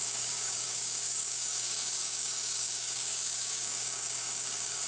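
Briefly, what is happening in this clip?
Belt grinder running steadily while small metal spacer slugs are pressed against the abrasive belt to grind off the bandsaw burr.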